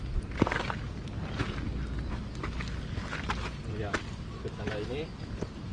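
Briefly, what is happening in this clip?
Footsteps of a hiker walking on a wet dirt forest trail, irregular soft steps and knocks over a steady low rumble on the microphone.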